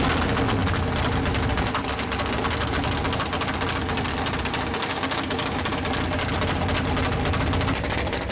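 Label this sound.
dragster engine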